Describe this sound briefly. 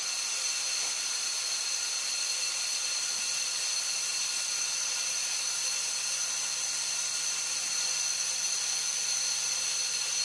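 Steady industrial machinery noise: a constant hiss with several high, steady whining tones.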